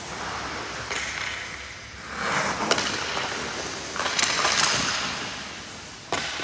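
Hockey skate blades carving and scraping across rink ice in several swishes, with a sharp clack of stick on puck about two and a half seconds in and another near the end.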